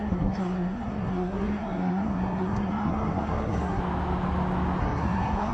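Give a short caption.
Boat motor humming steadily at one constant pitch, with water and wind noise around it and a few faint clicks.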